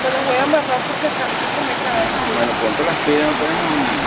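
Shallow, rocky mountain river rushing and splashing over stones in small rapids: a steady, even rush of water.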